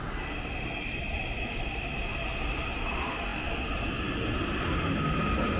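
Tokyo Metro Marunouchi Line train pulling out of an underground platform. Its drive gives a steady whine that starts just after the beginning, a lower tone joins about five seconds in, and the running noise grows louder as it gathers speed.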